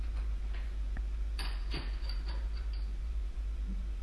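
A few faint, short clicks and light handling sounds as a metal fid and splicing spike are moved about on a tabletop beside braided rope, over a steady low hum.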